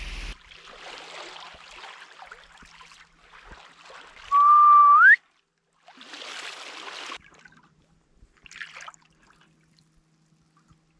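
A single loud whistled note over wind and water noise on a boat. It is held steady for most of a second and then slides sharply upward, about four seconds in.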